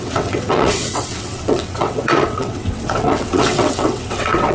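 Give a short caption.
Wooden spatula stirring and scraping onion-tomato masala mixed with curd in a stainless steel pot, over a light sizzle. Irregular scrapes and clicks.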